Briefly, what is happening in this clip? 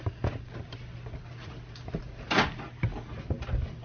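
Scattered knocks, clicks and rustles over a steady low hum.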